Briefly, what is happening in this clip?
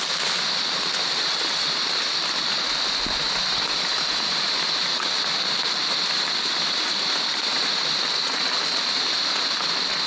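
Steady outdoor background in a forest.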